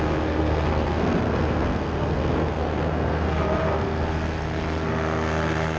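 Powered paraglider's paramotor engine and propeller running steadily in flight; its pitch shifts slightly near the end.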